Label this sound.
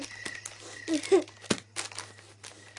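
candy wrapper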